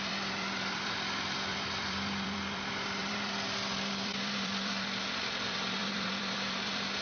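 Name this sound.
concrete pump truck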